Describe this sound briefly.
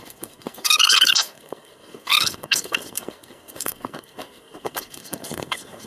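Handling noises while lumber is measured and moved: a series of about seven short squeaks and scrapes, spread out with quiet gaps between.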